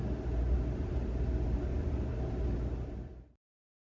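Steady low rumble of room noise with no speech, which cuts off abruptly to silence about three and a half seconds in.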